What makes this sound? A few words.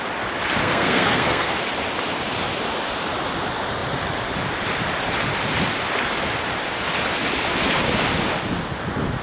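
ocean waves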